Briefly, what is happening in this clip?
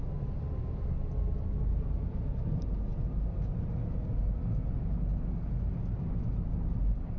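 Car cabin noise while driving: a steady low road and engine rumble.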